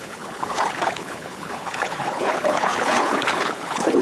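Water lapping and splashing around a small outrigger canoe as a fishing longline is hauled in by hand, with many short, irregular splashes and taps.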